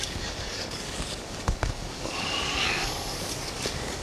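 Neodymium fishing magnet on a rope being hauled through shallow stream water, with rustling and splashing; a single knock near the middle and a louder rush of noise a little past halfway.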